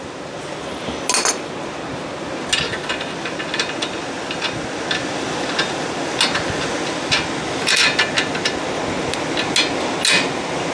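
Small, sharp metallic clicks and taps at irregular intervals: needle-nose pliers and small metal parts knocking against the strut bracket and camber bolt while a short piece of nail is worked in beside the bolt. The loudest clicks come about half a second in, in a cluster past the middle and near the end.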